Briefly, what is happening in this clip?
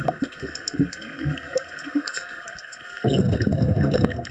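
Underwater recording of a diver's breathing.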